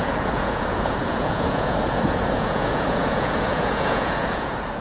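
Steady rush of ocean surf, with a single short knock about two seconds in, fading out near the end.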